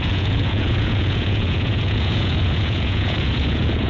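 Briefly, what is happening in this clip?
Several large motorcycles, mostly KTM LC8 V-twins, running at low revs as they roll off one after another, a steady deep engine drone.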